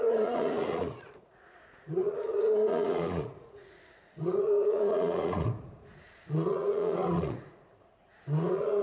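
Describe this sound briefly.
Male lion roaring.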